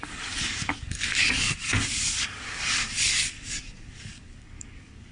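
Paper pages of a book rustling as it is opened and leafed through, with a few light taps among them; the rustling dies down about three and a half seconds in.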